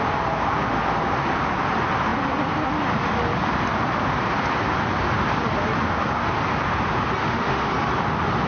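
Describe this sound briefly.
Steady roar of airliner jet engines on approach, with a faint whine that drifts slowly in pitch, mixed with road traffic noise.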